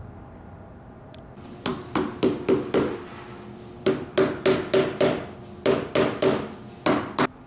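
A hammer knocking a wooden dovetail joint together: about fifteen sharp knocks, each with a short woody ring, in four quick runs of five, five, three and two, about four a second.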